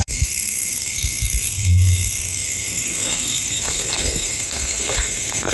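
Crickets chirring steadily in a high, continuous trill, faint, with a soft low thump about two seconds in.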